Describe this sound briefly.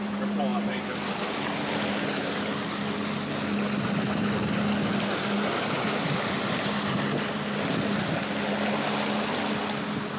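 Motorboat engine running steadily under way, with water rushing past the hull and wind buffeting the microphone.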